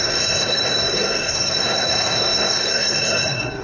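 A steady, high-pitched ringing tone made of several pitches sounding together, starting suddenly and cutting off shortly before the end.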